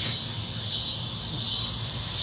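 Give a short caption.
Insects chirring in a steady, high-pitched chorus with a regular pulsing rhythm.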